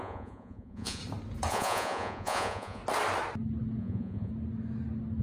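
Handling noise: a few sharp rustling knocks as a sheet of paper is handled and laid flat on a countertop, each fading quickly. A steady low hum follows.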